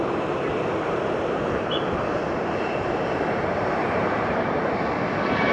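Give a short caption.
Boeing 737-700's CFM56-7B turbofans at takeoff power as the jet rolls, lifts off and climbs out overhead.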